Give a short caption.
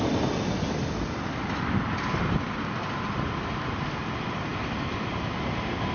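CAF Urbos A35 low-floor tram approaching and passing on street track.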